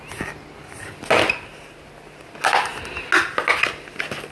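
Samsung Galaxy J3 Emerge phone being handled: a single knock about a second in as it is laid down, then a quick series of sharp plastic clicks as the snap-on back cover is prised off.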